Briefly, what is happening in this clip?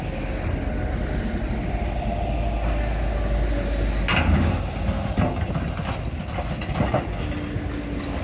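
Volvo EC480 L excavator's diesel engine running steadily under hydraulic load.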